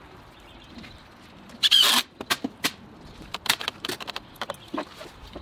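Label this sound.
cordless drill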